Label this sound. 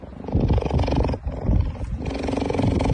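cheetah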